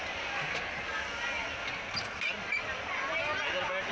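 Indistinct background voices and general hubbub in a shopping-mall hall, with no clear words. A few short sharp knocks come about two and a half seconds in.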